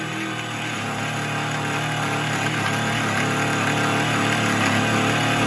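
Proxxon MF70 micro milling machine, its spindle driven by a brushless inrunner motor, running while a 6 mm end mill cuts aluminium about 2 mm deep. A steady motor whine blends with the cutting noise, which grows gradually louder. The motor's running noise is much lower than it was with the outrunner it replaced.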